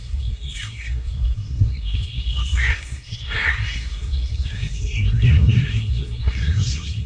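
Birds calling, with two clear chirping calls about two and a half and three and a half seconds in, over a low steady rumble.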